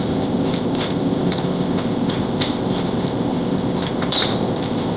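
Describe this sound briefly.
Person chewing food in a mukbang, with scattered short mouth clicks and smacks and light taps of a fork against the plate, over a faint steady hum.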